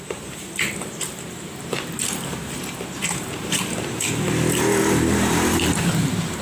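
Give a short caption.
Eating at a table by hand: scattered sharp clicks and taps of food and fingers against ceramic plates, with chewing.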